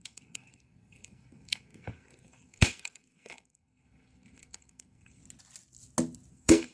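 Dry sticks and firewood crunching and cracking while being stepped on and handled, with a few loud sharp cracks of wood: one about two and a half seconds in and two close together near the end.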